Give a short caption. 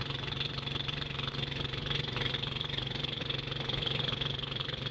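Long-tail boat's engine running at a steady speed while the boat is under way, an even drone that does not change.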